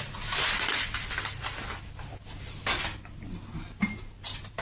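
Glass jars and dishes clinking and knocking as they are handled on a kitchen table: several separate short knocks with some rustling between them, the sharpest about four and a half seconds in.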